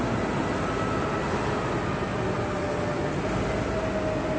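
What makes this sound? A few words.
machinery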